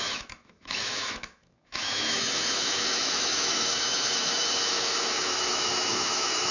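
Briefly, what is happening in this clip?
DeWalt cordless drill turning a glass-and-tile bit through ceramic tile, two layers deep where new tile was laid over old.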